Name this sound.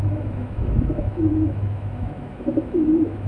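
pigeon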